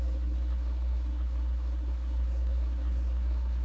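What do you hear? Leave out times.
Steady low electrical hum with a few faint, even higher tones above it, swelling slightly as it begins; no other sound stands out.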